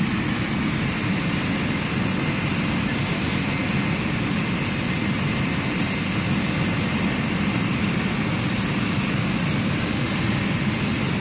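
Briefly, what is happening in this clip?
Medical helicopter running, a loud steady rotor and turbine noise with a high whine that holds unchanged throughout.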